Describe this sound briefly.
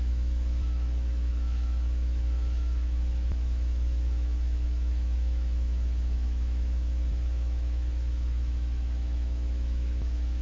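Steady electrical mains hum with static hiss on the livecam's audio feed, unchanging throughout.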